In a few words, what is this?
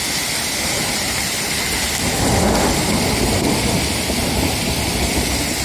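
thunderstorm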